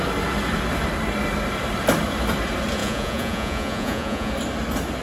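Siemens Vectron electric locomotive running light, its wheels rumbling on the rails as it moves away, slowly fading. There is a single sharp click about two seconds in.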